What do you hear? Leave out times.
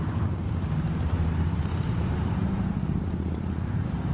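Highway traffic passing below: a steady stream of motorcycle engines and tyre noise.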